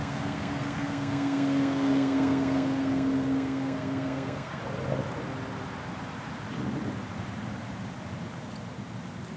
White Bear Lake City Hall - Outside City Hall
Ambient sounds outside of the White Bear Lake City Hall. Highway 61 traffic, people coming and going from city hall, and the clock tower chiming can all be heard.